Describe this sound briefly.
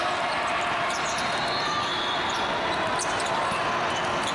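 Basketballs bouncing on a hardwood court as short sharp thuds, over a steady din of a large hall full of players and spectators.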